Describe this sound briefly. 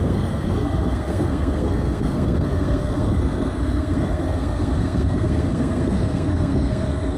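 Heavy farm machinery engines running steadily during silage harvest.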